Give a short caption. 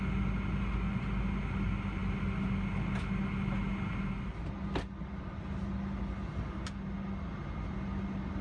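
Steady hum inside a parked Boeing 777-300ER's cabin at the gate.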